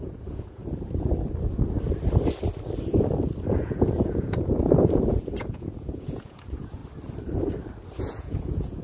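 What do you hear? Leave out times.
Wind buffeting the phone's microphone in uneven gusts, a low rumbling roar that swells and drops.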